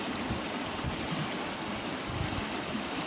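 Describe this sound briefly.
Shallow stream current running steadily, an even rush of flowing water.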